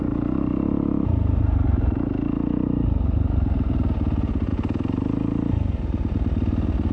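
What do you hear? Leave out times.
Dirt bike engine running, heard from on the bike: the revs fall and climb several times in the first two-thirds.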